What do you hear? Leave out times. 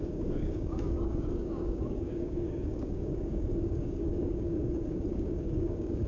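Steady, muffled rumble of wind and rolling noise picked up by an action camera moving along a street.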